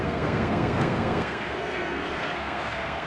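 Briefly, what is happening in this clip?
Steady rushing outdoor noise.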